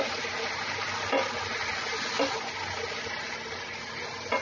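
Mustard-paste masala sizzling in hot oil in a non-stick kadai while a wooden spatula stirs it, the paste just beginning to fry. Three sharp knocks of the spatula against the pan, about a second in, midway and near the end.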